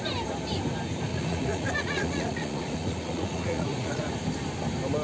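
Steady low running noise of a moving train, heard from inside the carriage, with people talking faintly in the background.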